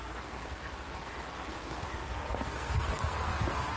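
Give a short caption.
Footsteps of a person walking through dry grass and along a dirt and gravel road shoulder, with scattered sharper clicks of steps on stones.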